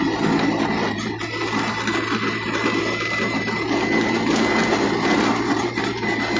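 A vehicle's engine running steadily with tyre noise on a concrete road, heard from inside the cabin: an even low hum with a rough rumble over it.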